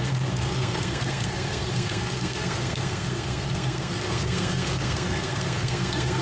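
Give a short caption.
Tilapia steaks deep-frying in a pan of hot oil, sizzling steadily, with a steady low hum underneath. There are a few sharp clinks of a metal spatula and fork against the pan as the fried-through pieces are lifted.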